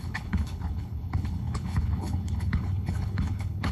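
Basketball dribbled on a concrete driveway: about six sharp bounces, roughly one every two-thirds of a second, over a steady low rumble.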